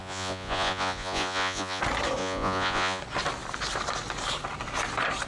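Paper pages of a handmade junk journal rustling and crackling as they are turned and handled by hand, a quick irregular run of small crinkles.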